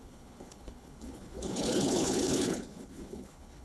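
Electric domestic sewing machine stitching a seam in one short run of about a second and a half, starting a little after a second in and stopping just before three seconds.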